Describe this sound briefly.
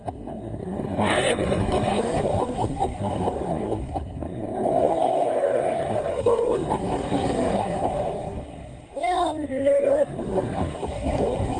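Heavy wind rushing and buffeting over the camera microphone as a tandem paraglider swings through steep banked turns, with a few drawn-out vocal whoops from the riders.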